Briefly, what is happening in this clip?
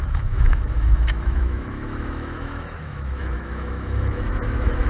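Small underbone motorcycle engine running while being ridden, its pitch rising several times as it accelerates, over a heavy low wind rumble on the microphone.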